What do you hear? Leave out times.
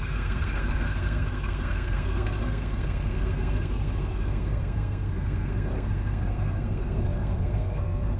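GM LS-series V8, freshly fitted with a DoD (Displacement on Demand) delete kit, running steadily at idle.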